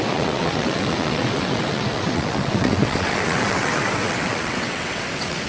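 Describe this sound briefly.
Steady rush of surf breaking on a sandy beach, with wind blowing across the microphone.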